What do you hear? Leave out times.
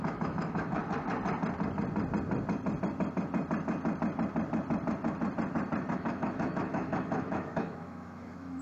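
CMB RB26 hydraulic rock breaker on an excavator hammering a dolomite boulder: a few single blows.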